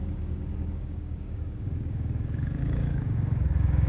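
Sumitomo SH120 A3 excavator's diesel engine running smoothly as the machine travels, growing louder over the second half.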